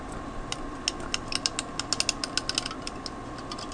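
Glue tape runner pulled along paper, giving a quick run of small clicks as its spool turns and lays down adhesive. The clicking starts about a second in and stops shortly before the end.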